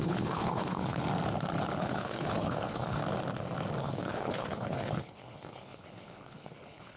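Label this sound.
suitcase wheels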